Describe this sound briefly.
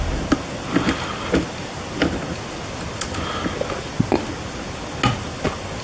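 Irregular faint metallic clicks and ticks of a hook pick and tension wrench working the pin stacks of a brass lock cylinder.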